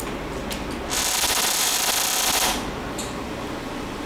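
A rapid run of fine mechanical clicks, a dense rattle that starts about a second in and lasts about a second and a half, over a steady low room hum.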